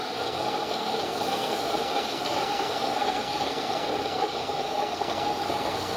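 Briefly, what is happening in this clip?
Homemade blowerless used-oil stove burning a drip of waste oil and water.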